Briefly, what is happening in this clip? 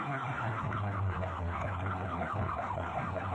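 Loud DJ track played over a large DJ sound system: a rapidly repeating rising siren-like sweep over a deep bass line that slides down in pitch again and again.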